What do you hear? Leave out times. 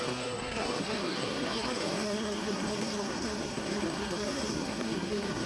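Small RC foam plane in flight, recorded by its onboard camera: a steady rush of wind over the airframe with the hum of its motor and propeller, whose pitch steps up and down several times as the throttle changes. A thin high whistle runs steadily underneath.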